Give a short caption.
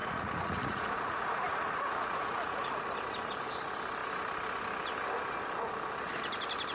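Outdoor riverbank ambience: a steady distant mechanical hum with birds chirping now and then.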